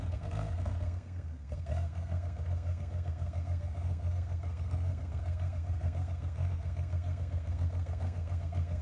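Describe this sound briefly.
Allis-Chalmers D17 tractor's diesel engine running steadily just after an engine swap.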